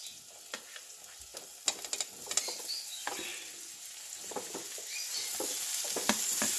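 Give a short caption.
A spatula stirring and knocking in a kadai as fried paneer and vegetables are turned into the cooked spice paste.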